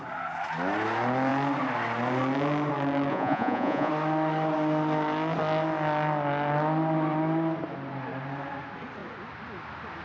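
Nissan 350Z drifting: the engine revs up and down in waves with the throttle over a haze of tyre noise, then falls away about seven and a half seconds in.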